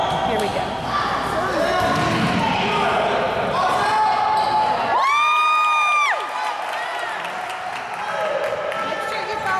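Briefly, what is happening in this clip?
Basketball gym during a game: the ball bouncing on the hardwood floor while players and spectators call out.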